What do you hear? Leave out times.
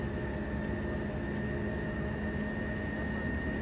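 Interior of a 1992 Neoplan AN340/3 coach cruising at steady freeway speed, its Detroit Diesel Series 60 engine running evenly under road and tyre noise, with a steady high whine.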